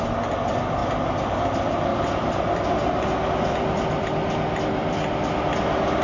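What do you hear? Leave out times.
Diesel engine of a Class 43 HST power car working under power as the train pulls away from a standstill.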